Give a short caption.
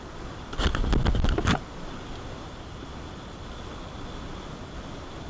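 Riding noise from a mountain bike on a concrete road: a steady rush of wind and road rumble on the microphone.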